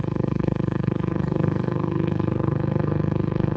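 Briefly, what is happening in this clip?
A steady, unchanging engine drone on an old newsreel soundtrack, holding one even pitch.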